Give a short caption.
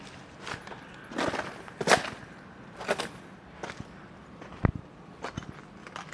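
Footsteps picking over rubble and scattered debris: irregular crunches and knocks with no steady rhythm.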